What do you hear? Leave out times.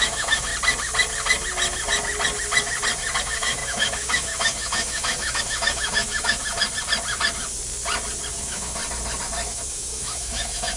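Jeweler's saw cutting a pendant from thin metal sheet, the blade rasping and squeaking on each quick back-and-forth stroke.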